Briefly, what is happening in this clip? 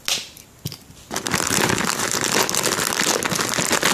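Grey plastic poly mailer crinkling and being torn open by hand.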